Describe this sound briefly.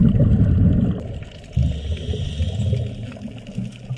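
Scuba diver's regulator breathing, picked up underwater by a housed action camera.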